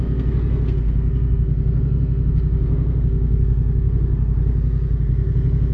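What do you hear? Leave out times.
Yamaha Ténéré 700's 689 cc parallel-twin engine running steadily at low revs while riding.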